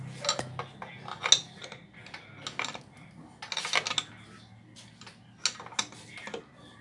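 Metal wrench clinking on the crankshaft nut of a Honda XRM125 engine as the crankshaft is turned by hand toward top dead center: irregular sharp metallic clicks, with a short flurry of them about halfway through.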